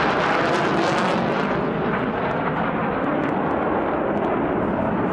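Fighter jets in formation passing overhead: a loud, steady rush of jet engine noise that loses its high hiss about one and a half seconds in as the jets move away.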